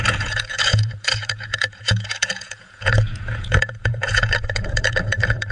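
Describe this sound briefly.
Muffled underwater sound from an action camera in its waterproof housing, mounted on a cod jigger. A steady low water rumble runs throughout.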